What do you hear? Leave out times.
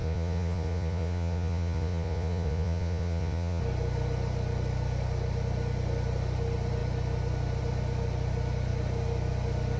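Backup generator engine running at a steady speed, a constant low hum during a power outage.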